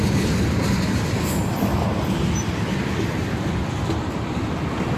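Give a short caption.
Freight train cars rolling past at close range: covered hoppers, tank cars and autoracks, with an even rolling rumble and occasional sharp clicks and squeals from the wheels on the rail.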